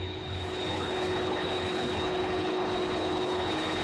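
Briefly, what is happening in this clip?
Airbus A300-600ST Beluga's twin turbofan engines running at taxi power.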